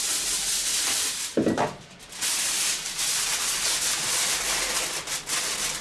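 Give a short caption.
Aluminium foil crinkling and rustling as it is crumpled and pressed down by hand over a baking tray.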